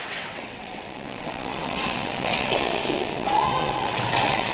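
Ice hockey play in an indoor rink: skates scraping the ice, a couple of sharp clacks of stick on puck, and voices calling out across the arena.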